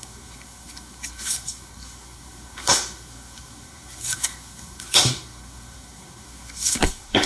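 Yu-Gi-Oh! trading cards being handled and flipped one by one: two brief swishes of card sliding over card, then a sharper snap and a rustle near the end.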